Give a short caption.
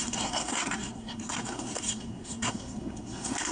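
Plastic-wrapped stationery packs and a clear plastic zippered bag crinkling and rustling as they are handled, in scattered short crackles.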